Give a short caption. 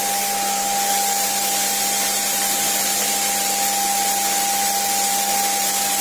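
Electric paint sprayer spraying polyurethane varnish onto a wooden floor, its motor running steadily with an even whine over a hiss.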